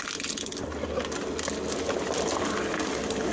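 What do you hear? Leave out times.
Twin-shaft shredder running with a steady motor hum while its toothed cutters crush and crack plastic surprise-egg capsules.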